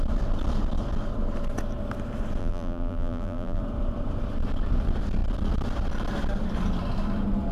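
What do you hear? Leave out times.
Mercedes-Benz Citaro city bus's rear-mounted engine idling steadily while the bus stands at a stop, a loud constant hum.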